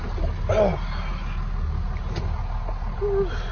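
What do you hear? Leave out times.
Box truck's engine idling, a steady low rumble heard from inside the cab.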